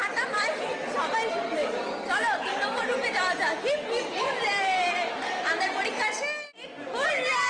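Several people talking at once: overlapping chatter of voices in a large, echoing hall. The sound cuts out suddenly for a moment shortly before the end.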